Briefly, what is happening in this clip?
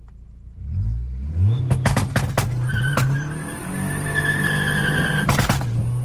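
Turbocharged four-cylinder engine of a stroked 2.0 L Audi A3 8L on a K03 turbo and E100 ethanol.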